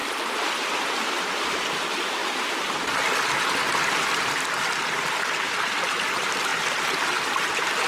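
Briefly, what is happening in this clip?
Shallow mountain stream running steadily over stones and gravel, an even rushing babble of water.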